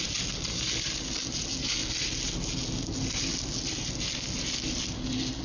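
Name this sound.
plastic bag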